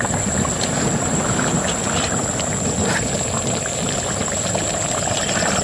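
Tamarind fish curry bubbling and simmering in an iron kadai over a wood fire as it is stirred with a metal ladle, a steady soft crackle with one light clink about three seconds in. The curry is at the end of its cooking, nearly ready.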